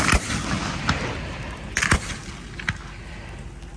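Aerial firework shells bursting overhead. Sharp reports come in quick pairs, one pair right at the start and another about two seconds in, with a fainter bang just before the end.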